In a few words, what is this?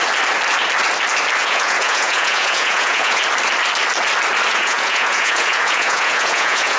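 applause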